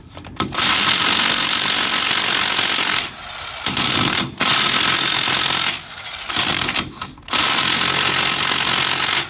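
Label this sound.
impact wrench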